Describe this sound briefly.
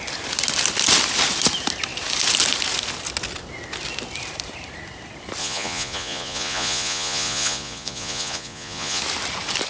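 Footsteps and rustling of leaves and grass as someone pushes through dense, wet undergrowth.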